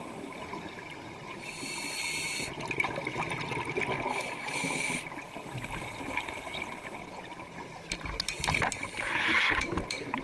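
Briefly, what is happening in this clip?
A scuba diver's regulator breathing underwater.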